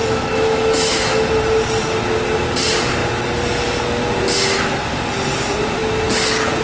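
A person's sharp, hissing exhalations, four of them about two seconds apart, in time with dumbbell squat-and-curl repetitions, over a steady background hiss.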